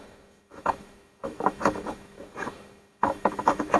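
Things being handled and set down on a pickup's tailgate: several short clusters of light clicks and knocks from hard objects.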